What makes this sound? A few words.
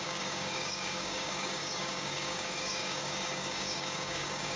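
helium compressor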